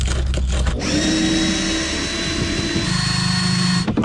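Clicks and scrapes of a screwdriver working a plastic wheel-arch liner screw. Then, from about a second in, a small motor runs with a steady whine and hiss, dropping to a lower pitch about three seconds in and stopping just before the end.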